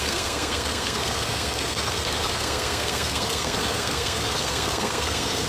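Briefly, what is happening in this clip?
Steady trickling and splashing of water from a small garden-railway rock waterfall.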